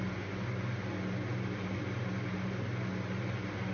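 Steady low hum with an even background hiss, unchanging throughout, with no distinct clicks or tones standing out.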